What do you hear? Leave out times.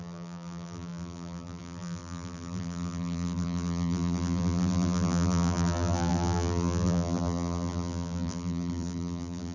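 A motor vehicle passing by.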